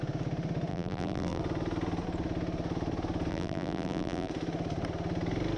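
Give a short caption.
Suzuki RMX450Z dirt bike's single-cylinder four-stroke engine running under the rider, mostly steady, with small rises and falls in pitch as the throttle is worked.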